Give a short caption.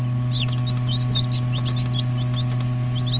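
A chick peeping.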